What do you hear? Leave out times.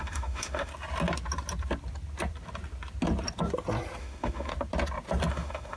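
Hands working in an electric scooter's metal deck compartment, pulling at wiring and plastic connectors: irregular clicks, taps and rustles.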